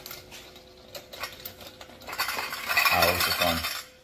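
Tin lithographed spinning top spinning on a wooden tabletop, giving a faint steady hum. About two seconds in it grows louder, with a metallic rattling and scraping against the table.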